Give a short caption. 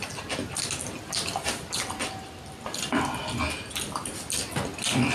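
Close-up wet eating sounds.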